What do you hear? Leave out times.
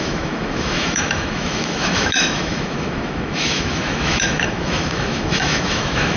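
Intermittent metallic clinks and taps of steel hand tools against the hydraulic ram's parts as a new seal is worked into the gland housing.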